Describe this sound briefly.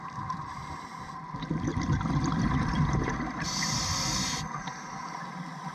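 A scuba diver breathing through a regulator underwater.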